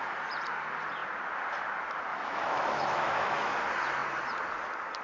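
Steady outdoor traffic noise, swelling about two and a half seconds in as a vehicle passes, with a faint low engine hum. Faint bird chirps sound above it.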